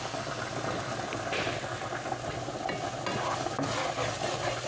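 Chicken pieces sizzling in a frying pan while a wooden spoon stirs them, with a few sharp knocks of the spoon against the pan in the second half.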